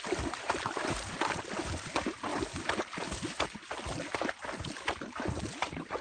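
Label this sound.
horse hooves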